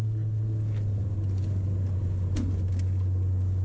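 Ford Focus ST's 2.0-litre turbocharged four-cylinder heard from inside the cabin while driving: a steady low drone with road rumble.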